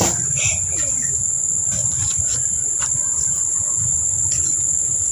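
Steady, high-pitched chorus of insects trilling continuously, with a few faint light ticks.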